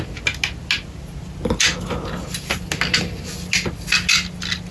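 Hard 3D-printed plastic magazine halves clicking and tapping against each other as they are fitted together by hand. Scattered faint clicks, the sharpest about two seconds in and just after four seconds.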